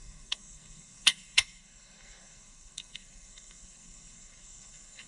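Sharp metal clinks of a piston and connecting rod knocking against a big-block V8's engine block as they are handled. The two loudest come close together about a second in, with lighter taps before and after.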